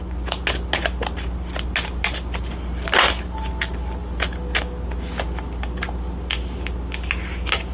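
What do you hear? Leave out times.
Tarot cards being shuffled and handled: a string of irregular light clicks and taps.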